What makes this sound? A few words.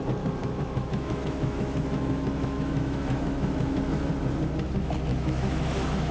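boat motor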